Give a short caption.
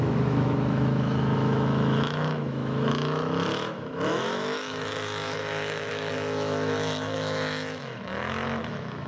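Mega truck's big engine revving hard under load through mud, its pitch dropping and climbing again several times as the throttle is let off and reapplied.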